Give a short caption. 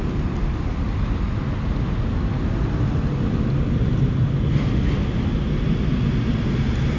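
Steady wind rumble on the microphone of a camera carried on a moving bicycle.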